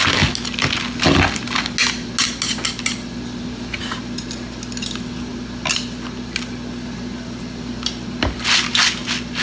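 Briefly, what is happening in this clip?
Metal spoon stirring wet, soaked glutinous rice and peanuts in a plastic colander, scraping and clicking against its sides in quick strokes.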